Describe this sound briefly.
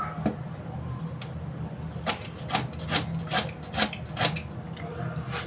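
Kitchen knife chopping an onion on a cutting board.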